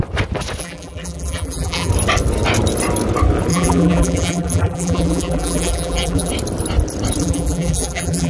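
Dogs whining and panting as they run on leashes, over a steady rush of wind and tyre noise from a moving Gotway MSX electric unicycle, with a loud bump right at the start.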